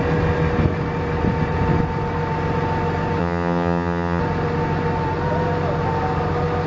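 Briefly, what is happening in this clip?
The truck's 6.7 L inline-six turbo diesel idles steadily.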